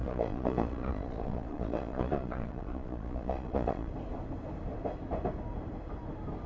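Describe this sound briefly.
KiHa 110 diesel railcar running up a steep grade under engine load.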